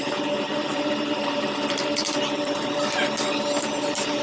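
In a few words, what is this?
plastic casing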